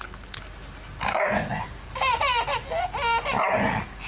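Black Labrador retriever giving two short, gruff barks, about a second in and again near the end, a sign of its annoyance at a toddler touching it. Between the barks the toddler squeals and laughs.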